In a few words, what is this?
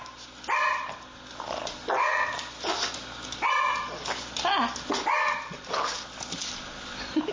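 dog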